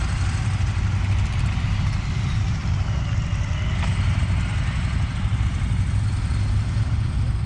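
Motorcycle engines idling with a steady low rumble, which cuts off abruptly near the end.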